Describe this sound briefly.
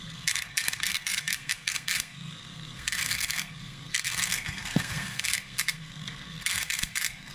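SZ 08 cold welder torch (electro-spark deposition) sparking its electrode onto gray cast iron.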